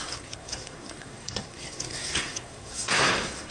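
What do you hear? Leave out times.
Light metallic clicks and scrapes of a snap ring being worked into its groove on a drive shaft joint housing.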